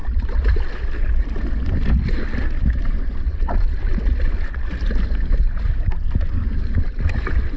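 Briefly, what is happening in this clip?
Seawater splashing and rushing around a waterproof camera held at the surface while surfing, with a heavy rumble of water and wind on the microphone and many small splashes.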